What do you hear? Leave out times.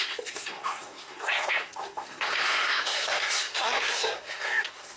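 Wooden door frame parts and pine boards knocking and clattering as they are handled on a concrete floor, in quick irregular knocks.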